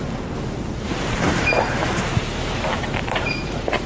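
A tail comb and hands working through damp hair on a mannequin head: soft rustling and handling with a few sharp clicks, the loudest a little past three seconds in.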